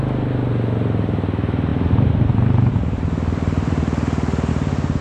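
Small motorcycle engine running steadily under way, its note holding even and briefly a little louder about two seconds in.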